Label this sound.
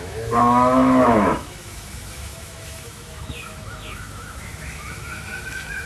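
cow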